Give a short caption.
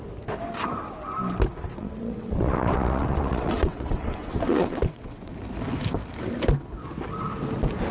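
Skateboard on a concrete court.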